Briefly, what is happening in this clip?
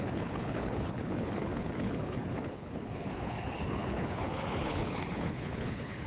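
Steady rumbling roar of wind buffeting the microphone, mixed with the jet noise of a taxiing Boeing 777-300ER's GE90 engines.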